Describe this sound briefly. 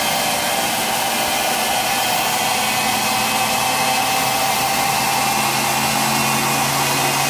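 Ignition test rig spinning a Kawasaki KH400 pickup back plate at high speed, near 10,000 RPM.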